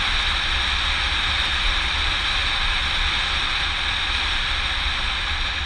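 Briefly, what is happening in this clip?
Wind rushing over an action camera's microphone, with tyre noise, as a mountain bike rolls fast down an asphalt road.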